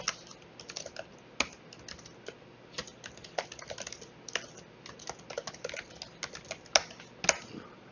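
Typing on a computer keyboard: quick, irregular keystrokes as a name and an email address are entered, with a couple of louder clicks near the end.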